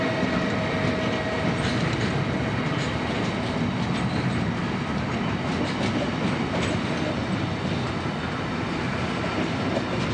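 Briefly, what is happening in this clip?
Intermodal freight train hauled by two SBB Cargo Class 193 Vectron electric locomotives rolling past, its wheels making a steady rolling rush.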